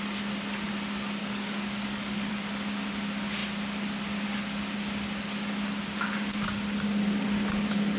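Window air conditioner running with a steady hum and rush of air, with a few faint clicks about three and a half seconds in and again near the end.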